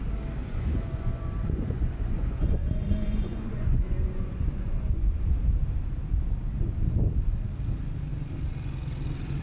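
Street traffic: motorcycles, motorcycle-sidecar tricycles and cars running and passing, with a tricycle's small engine close by near the end.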